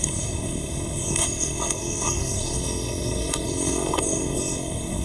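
Forest ambience: repeated thin, high bird calls with quick down-slurred notes, over a faint steady low hum, with one sharp click a little after halfway.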